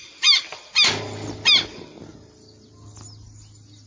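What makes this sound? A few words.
lapwing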